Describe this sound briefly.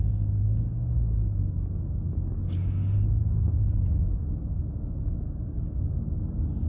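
Steady low rumble of engine and tyre noise inside a car's cabin while it drives along at a moderate speed, swelling and easing slightly with the road.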